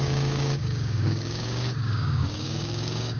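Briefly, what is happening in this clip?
Old Chevrolet square-body pickup's engine held at high revs with its pitch slowly climbing.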